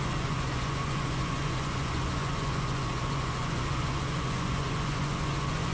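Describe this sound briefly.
Helicopter in flight: loud, steady engine and rotor noise, a strong low hum under a higher whine.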